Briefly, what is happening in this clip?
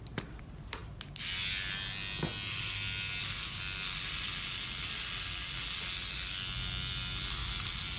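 Small battery-powered pen-style eyebrow trimmer buzzing steadily against the brow.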